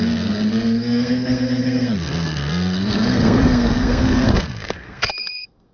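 Quadcopter's four electric motors and propellers whining close to an onboard camera, the pitch dipping and rising as the throttle changes. About five seconds in come a few sharp knocks as it crashes upside down into plants, and the motors cut off and it goes quiet.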